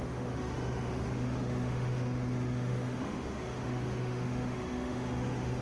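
SRT Red Line electric multiple-unit train (Hitachi AT100) standing at the platform after arriving, giving a steady low hum.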